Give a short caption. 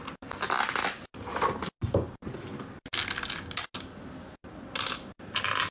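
Small hard plastic pieces clattering and rustling as a hand rummages through them, in irregular bursts broken by several abrupt cuts.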